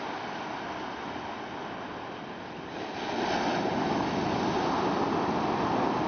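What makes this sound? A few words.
ocean waves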